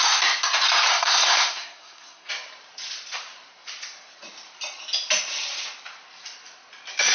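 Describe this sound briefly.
Kitchenware clattering as dishes, plastic food containers and cutlery are handled and set down on a kitchen counter.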